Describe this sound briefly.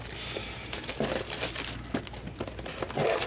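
Baseball card packs and their box being handled: wrapper and cardboard rustling and crinkling, with several sharp crackles.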